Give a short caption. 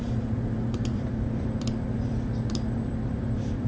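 Clicks of a computer mouse and keyboard keys at uneven intervals, over a steady low hum.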